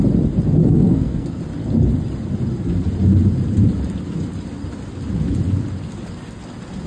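Thunder rolling low, loud at first, then swelling a few more times as it fades away, over a faint hiss of rain.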